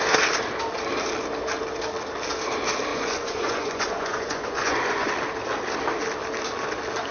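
Plastic wrap crinkling and rustling as hands fold and pinch a masa quesadilla shell, with fine crackly ticks throughout and a steady background hum.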